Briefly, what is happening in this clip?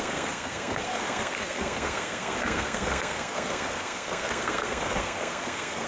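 Waterfall pouring and splashing with a steady rushing sound, heard from right under the falling water.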